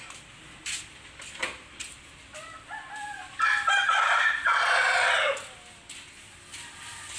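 A rooster crows once, a long call of about three seconds starting around two and a half seconds in. Faint footsteps tap about once a second around it.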